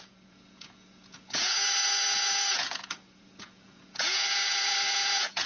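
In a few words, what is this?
drill-driver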